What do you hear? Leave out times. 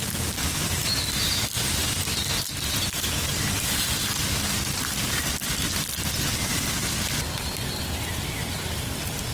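Swedish torch fire (an upright split log burning from within) crackling and sizzling.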